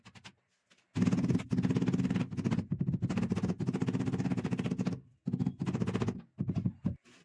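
A large ceramic floor tile being pressed and slid back and forth by hand on its wet mortar bed to seat it, giving a low, rapid grinding. It comes in one long stretch of about four seconds and then two shorter strokes.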